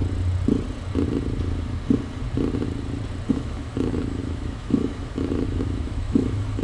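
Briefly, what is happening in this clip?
Mother cat purring as she nurses her kittens.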